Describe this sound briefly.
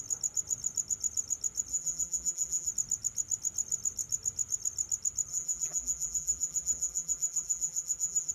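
Cricket chirping.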